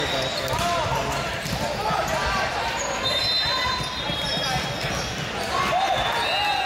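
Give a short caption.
Volleyball match sounds in a large echoing gym: players and spectators calling and chattering.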